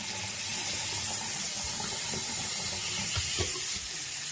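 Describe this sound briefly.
Bathroom sink faucet running a steady stream into the basin and down the drain, testing the newly repaired drain. A few short knocks sound over the running water.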